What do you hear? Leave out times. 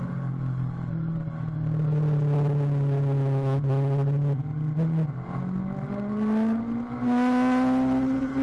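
Kawasaki Ninja 636 sport bike's inline-four engine running under way.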